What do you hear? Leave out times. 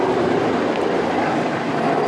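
Helicopter flying overhead: a steady, loud drone of rotor and engine noise with a fine, rapid flutter.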